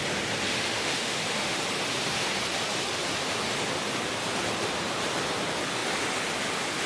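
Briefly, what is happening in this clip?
Ocean surf breaking and washing ashore, heard as a loud, steady, even rush of noise with no single wave standing out.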